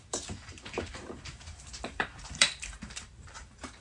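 Scattered light clicks and taps, irregular and a few a second, of a large dog's claws on a hard floor as it walks about.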